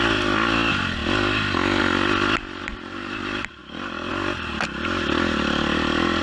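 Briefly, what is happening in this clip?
Enduro dirt bike engine revving up and down as the rider works the throttle along a tight trail, with several brief drops where the throttle is shut off between bursts of acceleration.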